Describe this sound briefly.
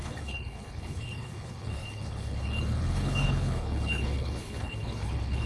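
A 5-ton dump truck reversing.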